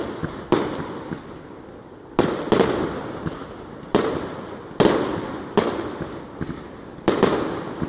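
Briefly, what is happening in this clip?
A Sunshine "King Crown" 100-shot firework cake firing.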